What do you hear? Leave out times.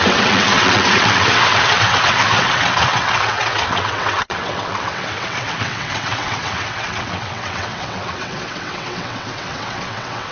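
OO gauge model trains running on the layout.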